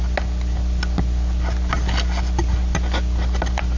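Scattered small clicks and taps from handling a taped mirror assembly, roughly one or two a second, over a steady low hum.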